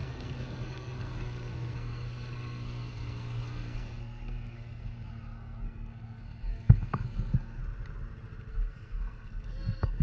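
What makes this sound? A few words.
snowmobile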